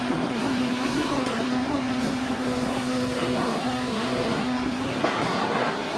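Steady factory machinery noise with a low hum that stops about five seconds in.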